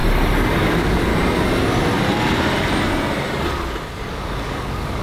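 Heavy semi-truck with an enclosed car-transporter trailer pulling away, its engine and tyres running close by, growing a little quieter about four seconds in.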